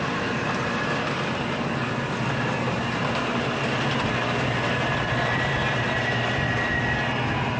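Model train running on the layout: a steady rumble of wheels and motor on the track mixed with the diesel engine sound from the locomotive's MTH Proto-Sound 2 system.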